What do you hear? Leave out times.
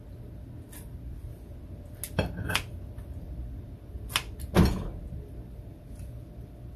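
Kitchen scissors snipping through slices of boiled pork on a plate.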